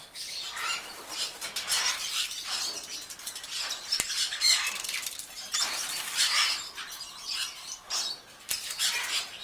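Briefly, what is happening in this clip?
Channel-billed toucan bathing in a shallow water bowl, beating its wet wings in the water in irregular bursts of splashing and flapping.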